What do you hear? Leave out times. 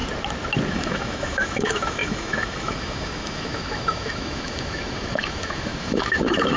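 Scuba diver breathing through a regulator underwater, three slow breath cycles.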